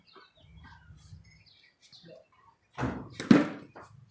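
A single sharp knock about three and a half seconds in, over faint outdoor noise with a few short bird chirps.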